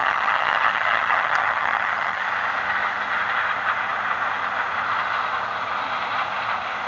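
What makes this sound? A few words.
combine harvester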